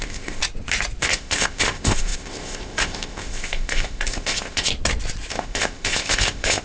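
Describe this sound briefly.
Tarot deck shuffled by hand.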